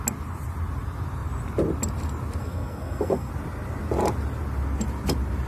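A handful of sharp metallic clicks and short clanks as a socket and ratchet wrench are fitted onto the wiper arm's retaining nut, over a steady low rumble.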